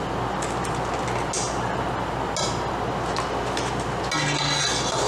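A metal utensil clinking and scraping against a stainless steel pot, with scattered light taps and a cluster of louder ringing clanks about two-thirds of the way through, over a steady low hiss.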